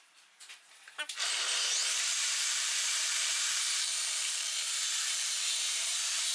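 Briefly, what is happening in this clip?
Benchtop table saw ripping a wide wooden board.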